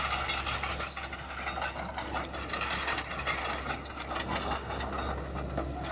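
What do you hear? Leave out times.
Diesel engine of a crawler excavator running steadily as it lifts and swings pine logs.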